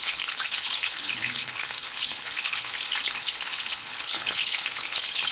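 Raw chicken pieces sizzling steadily in a little hot cooking oil in a wok, a dense crackle of fine spatters.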